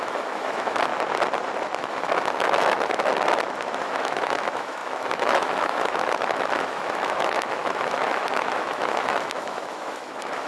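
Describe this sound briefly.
Wind buffeting the microphone of a camera on a dirt bike riding a gravel road, in uneven gusty rushes with crackly spikes.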